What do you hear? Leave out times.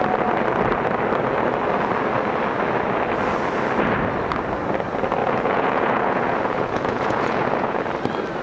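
A dense, continuous barrage of fireworks, many bangs and crackles running together without a break.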